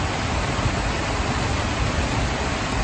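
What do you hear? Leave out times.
Spring water rushing through a trout farm's pools and channels: a steady hiss of flowing water.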